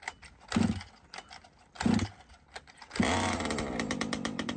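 Recoil pull-starter of the two-stroke petrol engine in an HPI Baja 5B 1/5-scale RC buggy, yanked twice. About three seconds in the engine fires and runs with a rapid, throaty exhaust note: the first start of a newly swapped-in, more powerful engine.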